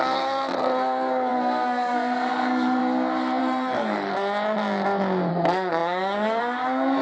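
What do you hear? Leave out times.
Car doing skids: its engine is held at high revs while the spinning rear tyres squeal.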